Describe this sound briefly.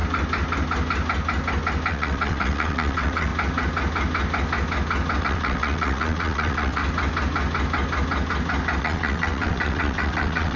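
A small tractor's engine idling steadily with an even, rapid pulsing beat.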